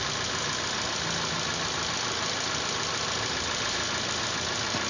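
Ford EcoSport engine idling steadily while it warms up, so the spark plugs can be taken out of the warm cylinder head without snapping.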